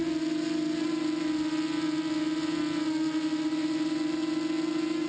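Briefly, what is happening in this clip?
Walkera Runner 250 quadcopter's brushless motors and propellers whining, recorded by the camera on board.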